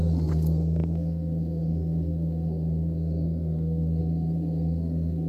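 Gehl CTL65 compact track loader's diesel engine running at steady revs, a constant low hum.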